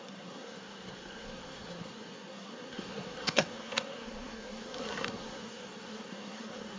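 Honeybees buzzing around an opened hive in a steady hum. Two sharp clicks come about three and a half and four seconds in.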